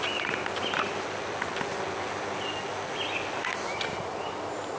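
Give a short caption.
Small songbirds chirping, short phrases of high notes repeating again and again, over a steady outdoor hiss.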